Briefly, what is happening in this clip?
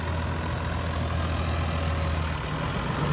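A New Holland tractor's diesel engine running as the tractor drives past pulling a silage wagon.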